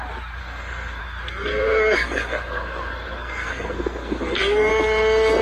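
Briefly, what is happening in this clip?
Voices over steady outdoor background noise.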